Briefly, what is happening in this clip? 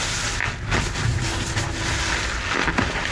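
Sudsy foam sponges being squeezed and squished in soapy water: wet squelching and the crackle of foam.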